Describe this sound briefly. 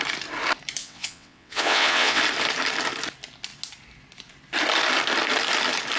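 Small plastic zip-lock bags crinkling as they are handled, and dry snack pieces poured from a plastic jar rustling and rattling into them.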